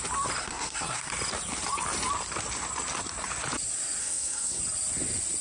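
A mare's hooves clopping at a walk on a dirt and gravel lane, mixed with crunching footsteps of the person leading her. About three and a half seconds in, the steps stop abruptly and a quieter, steady outdoor background is left.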